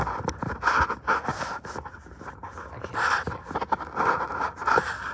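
Close handling noise from a phone being repositioned by hand: repeated knocks and taps with scraping and rubbing on the microphone, and puffs of breath close to it.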